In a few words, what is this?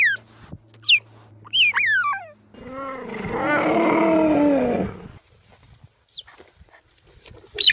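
big cat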